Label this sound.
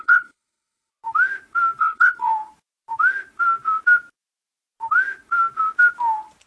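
whistling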